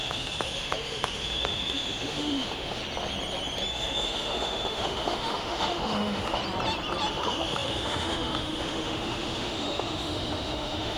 United States Minor Outlying Islands - Laysan albatross soundscape ...
Sand Island ... Midway Atoll ... open lavalier mics ... sometimes everything just kicked off ... this is one of those moments ... some birds may have been returning with food or an influx of youngsters ..? bird calls ... laysan albatross ... white tern ... bonin petrel ... black noddy ... canaries ... background noise ... traffic ... voices ...
16 March 2012, 18:35